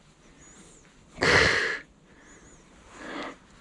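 A person breathing heavily while walking: a loud rushing breath about one and a half seconds in and a fainter one near the end.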